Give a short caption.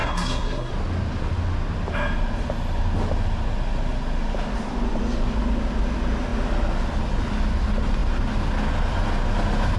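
Street traffic: a steady low rumble of vehicles.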